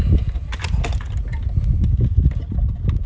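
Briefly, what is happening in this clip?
Wires and metal tools being handled in a sheet-metal electrical disconnect box while ground wires are terminated: many small clicks and rattles.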